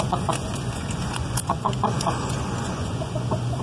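Domestic chickens clucking softly in short notes, a few in quick succession near the start and again about two seconds in, with fainter ones later.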